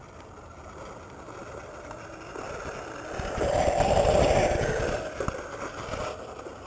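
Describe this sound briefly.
Razor electric scooter running over a dirt track.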